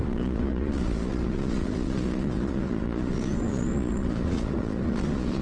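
Steady machine hum with a couple of constant low tones, under a few faint clicks and rustles.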